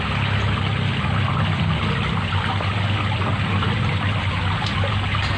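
Water trickling and running steadily, with a low steady hum underneath.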